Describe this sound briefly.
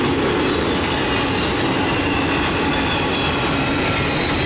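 CSX double-stack container train rolling past: a steady rumble of steel wheels on the rails, with thin high wheel squeal that drifts slightly down in pitch now and then.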